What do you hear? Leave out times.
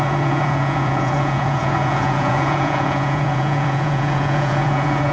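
Car AM radio tuned to static: a loud, steady hiss with a low buzzing hum, the interference taken to come from lightning.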